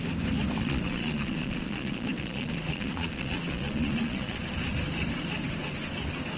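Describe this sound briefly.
Boat motor running steadily, a low constant hum, under a steady high-pitched drone, with a few faint clicks.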